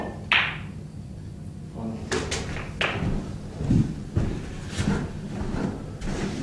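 Snooker cue tip striking the cue ball, then a sharp clack about half a second later as the cue ball hits a red, the loudest sound. A few more clacks follow around one and a half to two and a half seconds in, then soft thuds of footsteps as the player walks round the table.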